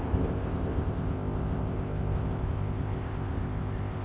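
Steady low rumble of background noise, even in level throughout, with a faint steady hum and no distinct events.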